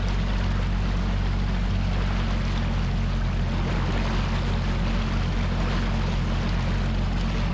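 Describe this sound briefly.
Outboard motor of a bass boat running steadily under way, with water and wind rushing past the hull.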